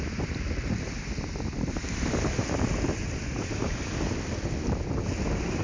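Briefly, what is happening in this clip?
Small Lake Erie waves breaking and washing onto a sandy beach.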